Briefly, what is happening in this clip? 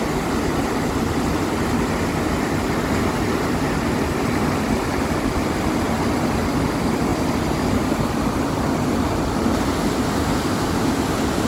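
Steady rushing of whitewater rapids and a waterfall.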